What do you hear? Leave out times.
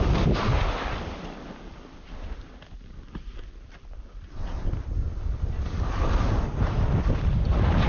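Wind rushing over the camera microphone of a skier going downhill, mixed with skis scraping on packed snow.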